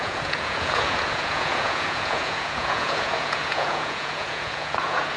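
Steady rushing noise of wind on the microphone, with a few sharp clicks and a faint low hum coming in about halfway.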